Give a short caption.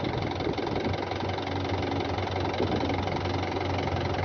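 Diesel engines of a JCB 3DX backhoe loader and a tractor running steadily while the backhoe digs and loads soil, with a few sharp knocks.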